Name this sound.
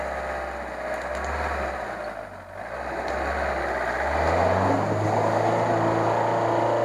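vehicle engine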